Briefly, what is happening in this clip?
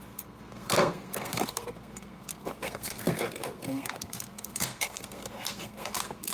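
Clear plastic blister packaging and a cardboard insert being handled and pulled apart.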